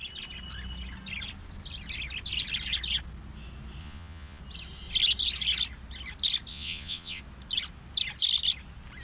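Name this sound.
budgerigar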